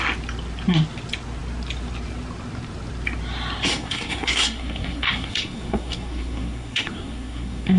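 Close-up wet eating sounds of a person eating boiled shrimp by hand: lip smacks, sucking and chewing in scattered clicks, with a short low hum near the end.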